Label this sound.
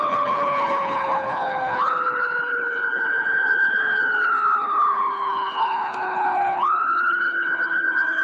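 fire engine siren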